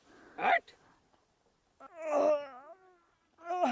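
Three short wavering, whimpering vocal cries; the middle one, about two seconds in, is the longest, with a wobbling pitch.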